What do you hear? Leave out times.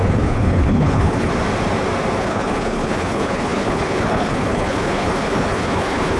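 Wind and rain of a tornadic thunderstorm, a steady rushing noise that slowly grows louder.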